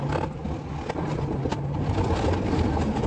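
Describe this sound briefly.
Alpine coaster sled running down its steel tube rail track.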